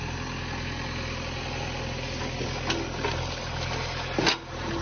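Diesel engine of heavy earthmoving machinery running steadily, with two sharp knocks about two and a half and four seconds in.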